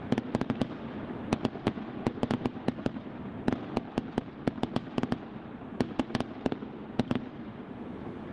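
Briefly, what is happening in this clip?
Aerial firework shells bursting in a dense, continuous barrage: many sharp bangs and cracks in quick succession over a steady rumble.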